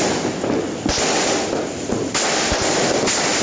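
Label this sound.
fireworks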